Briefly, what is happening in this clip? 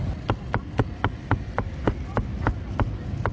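Cleaver chopping grilled pork on a chopping block.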